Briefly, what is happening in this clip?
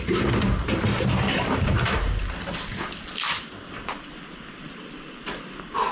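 Irregular scraping and knocking of hand work with tools, with a few heavier low thumps.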